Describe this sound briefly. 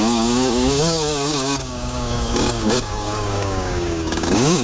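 2003 Yamaha YZ125's single-cylinder two-stroke engine revving up and down while being ridden hard.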